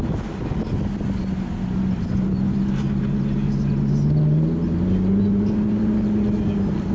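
Alfa Romeo 8C Spider's V8 engine running at low speed in slow traffic, its pitch rising gently about halfway through and then holding steady.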